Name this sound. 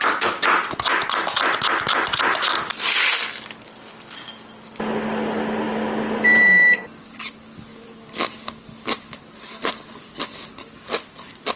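knife chopping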